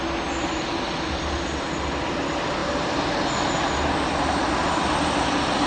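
SNCF RGP diesel railcar X 2770 approaching, its engine a steady drone that grows slowly louder.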